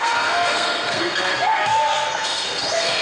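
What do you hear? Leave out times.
Live basketball game sound in a gym: a basketball bouncing on the hardwood floor and sneakers squeaking, with players' voices behind.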